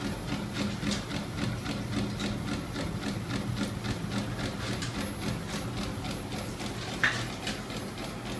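Homemade magnet-driven crankshaft and flywheel rig running on a small 24 V electric motor: a steady motor hum under an even, rapid clacking from the turning linkage, with one sharper click about three-quarters of the way through.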